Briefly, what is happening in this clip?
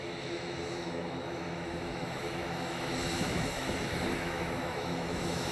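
Airliner engines droning with a high whine, growing steadily louder as the aircraft comes closer.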